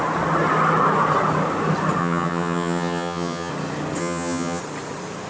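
A road vehicle's engine passing and fading away over a few seconds, over steady roadside traffic noise.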